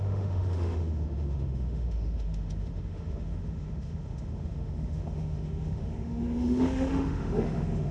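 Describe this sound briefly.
Nissan B12 car engine heard from inside the cabin while driving, running steadily.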